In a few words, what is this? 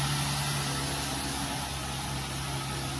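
truck engine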